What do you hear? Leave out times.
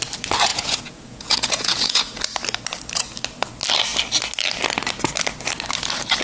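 Close-miked crinkling and tearing of the packaging on a small pack of incense matches as it is opened by hand. There is light handling first.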